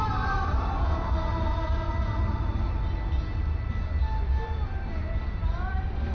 Community recreation center, Several women chatting and singing, Traffic Sound
Please turn up the volume a little
Binaural recordings, Sony PCM D100 + Soundman OKM II
Zhongshan District, Taipei City, Taiwan